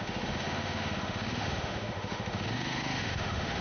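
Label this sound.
motorcycle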